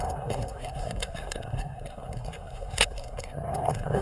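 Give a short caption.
Hard plastic wheels of a PlasmaCar ride-on toy rolling across a hardwood floor.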